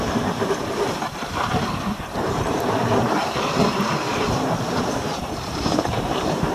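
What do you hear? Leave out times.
Dog sled running along a snowy trail at about 10 km/h: a continuous rushing, scraping hiss from the runners over the snow, mixed with wind rumbling on the microphone.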